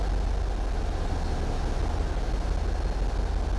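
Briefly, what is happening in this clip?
Tugboat's diesel engines running steadily, a heavy low drone, muddied by vibration of the camera mount.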